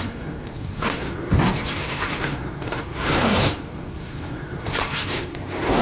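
Adhesive stencil being rubbed by hand: a series of about five faint, short rubbing swishes, the longest about three and a half seconds in.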